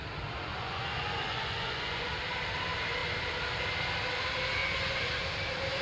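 Airbus A380 jet engines running as the four-engined airliner rolls slowly on the taxiway: a steady rush with a turbine whine that rises slowly in pitch and grows a little louder.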